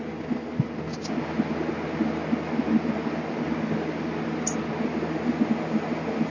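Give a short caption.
Iron(II) sulfate wash draining in a thin stream from a glass separatory funnel's stopcock into a glass measuring jug, heard as a faint steady trickle over a steady background hum. It is the aqueous layer being run off after a peroxide wash of diethyl ether.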